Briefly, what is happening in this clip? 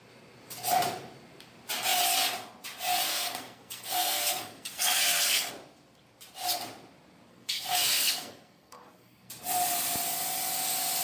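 Handheld steam cleaner spraying: a loud hiss of the jet over the steady buzz of its pump, started and stopped by the trigger.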